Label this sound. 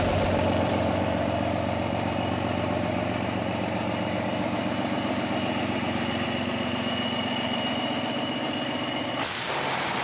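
diesel engine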